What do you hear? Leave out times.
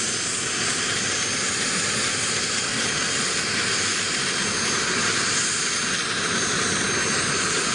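Small model gas-turbine engine of a scale Lama SA 315B RC helicopter spooling up.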